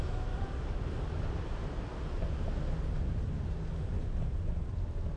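Steady low rumble of wind buffeting the action-camera microphone while riding an electric scooter over wet paving.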